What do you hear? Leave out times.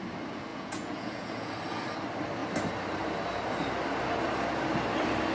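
Yuri Kogen Railway YR-2000 Niigata Transys diesel railcar pulling into a station and growing steadily louder as it draws alongside.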